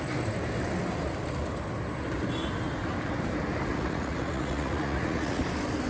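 Steady road traffic: cars, motorbikes and buses passing along a multi-lane highway, a continuous rumble with no distinct events.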